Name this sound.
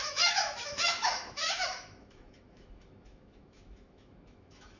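dog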